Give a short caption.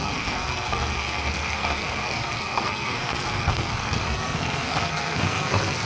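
LEGO 60337 Express Passenger Train running on plastic track: a steady whine from its small electric train motor over a low rumble of the wheels, with scattered clicks as they cross the track joints.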